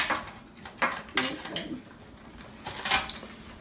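A few light clicks and clinks of small items being handled against a small metal tin on a table, spaced out irregularly.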